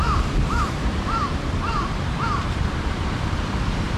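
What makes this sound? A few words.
bird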